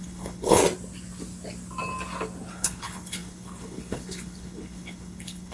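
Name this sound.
slurping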